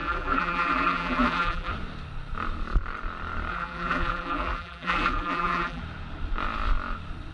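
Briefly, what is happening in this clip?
Enduro motorcycle engine revving up and falling back again and again as the rider works the throttle along a rough dirt trail, with frequent knocks and clatter from the bike over bumps and roots.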